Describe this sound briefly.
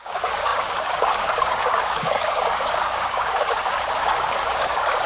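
Shallow stream running over its bed, a steady trickling flow of water that starts a moment in.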